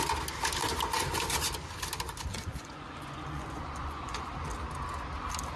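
Small clicks and rattles of wire spade connectors and wiring being handled at an air-conditioner condenser's contactor during a contactor replacement. The clicks are busiest in the first two seconds and thin out after, over a steady low hum.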